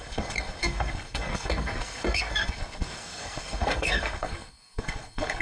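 A border collie rummaging in a Christmas stocking of toys: rustling and clicking with several short high squeaks, some falling in pitch. The sound cuts out briefly about five seconds in.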